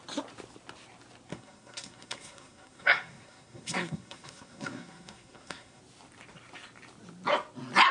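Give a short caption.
Six-week-old Samoyed puppies yapping and growling at play.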